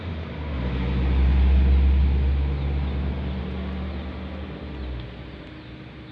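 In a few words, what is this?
vehicle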